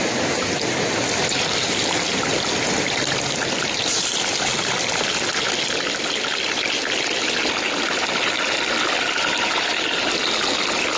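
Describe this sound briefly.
Shallow stream running over stones.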